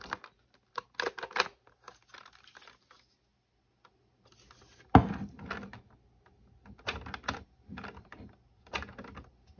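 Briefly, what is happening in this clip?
Lego bricks of a brick-built sawn-off Lee-Enfield rifle model clicking and rattling as the model is handled and its parts are worked, in irregular clusters of sharp plastic clicks.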